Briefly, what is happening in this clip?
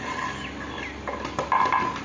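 Empty plastic bottle crinkling and clattering on a hard floor as a puppy carries, chews and bats it, with several sharp knocks.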